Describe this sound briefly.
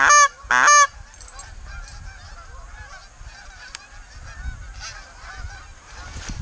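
Canada geese honking: faint, continuous flock chatter throughout.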